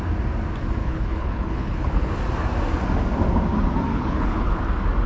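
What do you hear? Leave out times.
Road traffic: several cars pass one after another, each swelling and fading, over a steady low rumble.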